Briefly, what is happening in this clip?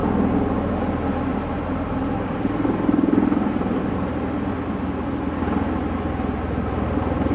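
MV-22 Osprey tiltrotor hovering low in helicopter mode: its two proprotors and turboshaft engines give a loud, steady drone with a low throb underneath.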